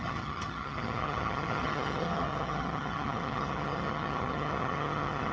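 Motorcycle riding slowly, with steady engine and road noise.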